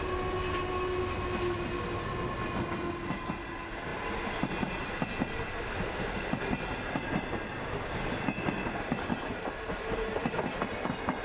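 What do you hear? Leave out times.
NR class diesel-electric locomotive approaching and passing with a passenger train.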